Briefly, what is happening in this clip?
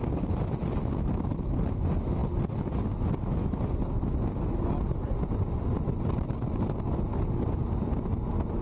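Lamborghini Gallardo engine pulling hard on a race track, heard from inside the cabin over loud, steady road and wind noise.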